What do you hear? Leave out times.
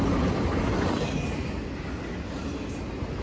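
Double-stack intermodal freight train's well cars rolling past: a steady low rumble with wheels clacking over rail joints, swelling and easing as the cars go by.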